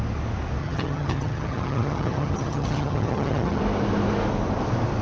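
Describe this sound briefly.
Road traffic: cars passing with a steady low rumble.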